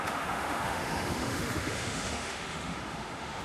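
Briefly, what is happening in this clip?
Road traffic: vehicles passing on the street.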